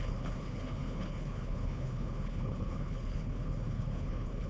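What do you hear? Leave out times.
Off-road 4x4 engines running steadily.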